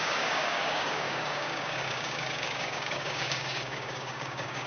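Motorcycle engine running with a steady low hum under a broad wash of noise; the hum stops near the end and a single sharp click follows.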